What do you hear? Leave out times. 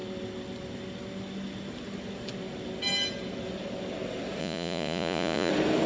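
A vehicle approaching.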